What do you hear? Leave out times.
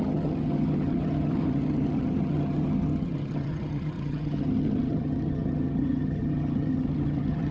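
Motorcycle engine running under way.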